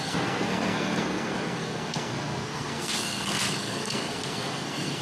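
Steady background din of a street food stall, with a few short sharp clicks and clinks, such as utensils on dishes, the loudest a little past the middle.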